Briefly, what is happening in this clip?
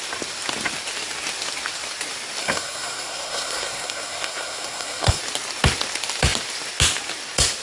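Steady rain falling.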